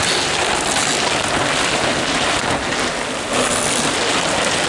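A group of mountain bikes riding past on a dirt forest trail, their knobby tyres crunching and crackling over dirt and dry leaves.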